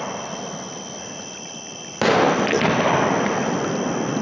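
Aerial fireworks: the rumble of an earlier shell burst fades away, then a loud, sudden shell bang about two seconds in, with a few sharp crackling pops just after it and a rolling rumble that carries on.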